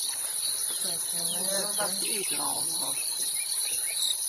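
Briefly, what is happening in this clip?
Steady high-pitched chorus of insects.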